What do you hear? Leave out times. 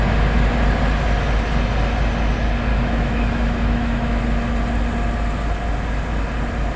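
ST44 diesel locomotive's two-stroke V12 engine running under load as it hauls a long passenger train, a loud steady drone with held tones.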